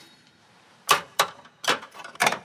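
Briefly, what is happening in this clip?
Shaving tools being handled on a metal tray: a string of small, irregular clicks and taps as the implements are picked up and set down against the tray and a small metal bowl.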